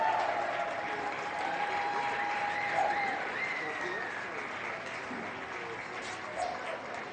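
Audience applauding, with voices calling over it; the applause slowly dies down.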